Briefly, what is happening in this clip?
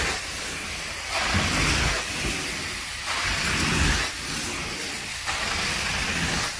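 Carpet-cleaning extraction wand sucking water and dirt from a pre-treated carpet, a loud steady hiss of suction that swells and fades as the wand is pushed and pulled in strokes.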